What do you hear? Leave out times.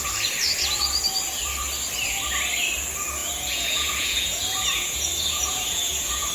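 Many birds chirping and calling over one another above a steady high-pitched insect drone.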